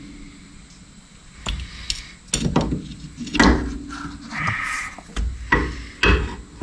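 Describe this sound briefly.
Metal knocks and clunks of a new rear drive axle for a Subaru Outback being worked into place, its splined shaft knocking against the rear wheel hub as it is pushed through. There are several sharp knocks.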